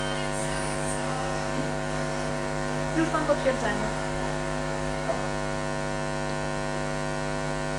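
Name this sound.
mains hum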